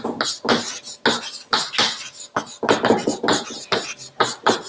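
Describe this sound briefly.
Chalk writing on a chalkboard: a fast, irregular run of taps and short scratchy strokes as words are written out.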